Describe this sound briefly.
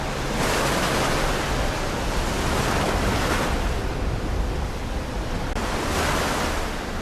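Ocean surf.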